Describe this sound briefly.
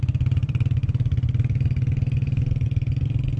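Motorcycle engine running steadily as the bike pulls away, with a fast, even firing beat.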